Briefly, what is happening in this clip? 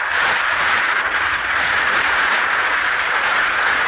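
Steady rain falling.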